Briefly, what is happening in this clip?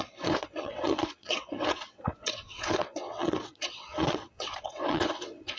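Ice coated in matcha powder being bitten and chewed.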